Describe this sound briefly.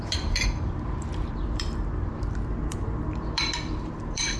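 A metal spoon stirring olive tapenade in a glass bowl, clinking irregularly against the glass with short ringing ticks, over a low steady hum.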